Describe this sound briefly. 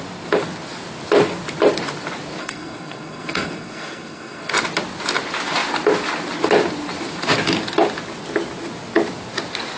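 Irregular small clicks and taps of a screwdriver and small metal screws being handled while the screws holding an electric fence energiser's circuit board are undone.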